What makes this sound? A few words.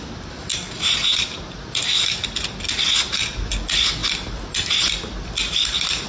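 vegetable peeler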